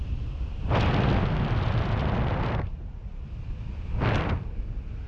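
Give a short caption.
Airflow rushing over the camera microphone of a skydiver under an open parachute canopy, with three loud gusts of buffeting.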